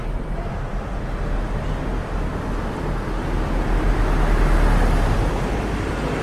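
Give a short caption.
Motor vehicles passing on a street.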